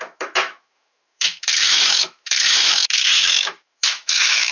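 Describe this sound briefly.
Small magnetic balls clicking and snapping together as they are set into place: sharp clicks, single and in quick runs.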